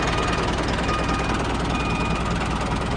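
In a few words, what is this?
tractor engine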